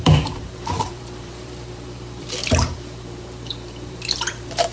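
Soy sauce poured from a plastic bottle into a measuring spoon and tipped into a stainless steel bowl of dashi: a knock just after the start, another short click a little before the middle, then soft dripping and a few light metal clicks of the spoon near the end.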